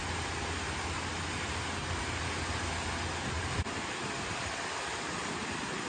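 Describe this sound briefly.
Water spouts jetting from the walls and splashing steadily into a pool, a continuous rushing noise.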